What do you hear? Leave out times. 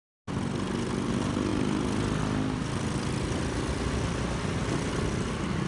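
Small motorcycle engine running under way, its note rising and falling several times with the throttle, over steady wind and road noise.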